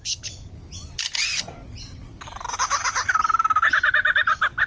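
Male lyrebird mimicking a camera: a few separate shutter-like clicks, then a fast run of clicks over a wavering whir, like a camera's motor drive firing a burst, loudest in the second half.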